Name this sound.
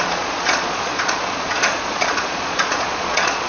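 ticking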